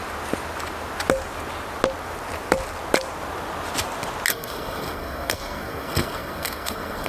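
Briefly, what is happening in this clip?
Hatchet chopping and splitting small logs: a series of sharp single wooden knocks with pauses between.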